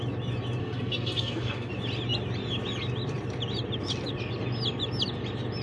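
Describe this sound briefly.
A brood of newly hatched chicks peeping continuously, with many short, high, falling peeps overlapping one another over a steady low hum.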